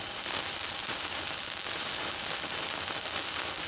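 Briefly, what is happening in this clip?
A 36-inch gold wire sparkler burning: a steady fizzing hiss dotted with many small crackles as it throws sparks.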